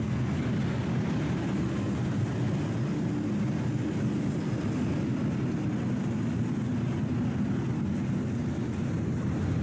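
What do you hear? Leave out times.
Freight train of tank wagons rolling past on the rails, a steady, deep running noise of wheels and wagons.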